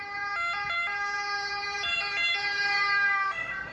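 Ambulance two-tone siren stepping back and forth between a high and a low pitch. It grows louder until about three seconds in, then drops off as the ambulance goes by.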